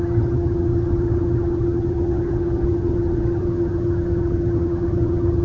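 A steady low hum with one constant higher tone over it, unchanging throughout.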